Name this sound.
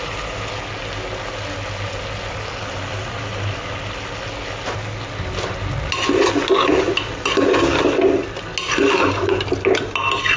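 frying food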